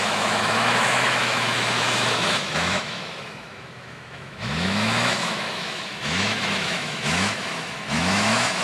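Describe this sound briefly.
Toyota Land Cruiser HDJ80's turbo-diesel straight-six revved again and again as the truck claws up through deep snow, over the hiss of its 40-inch mud tyres spinning and throwing snow.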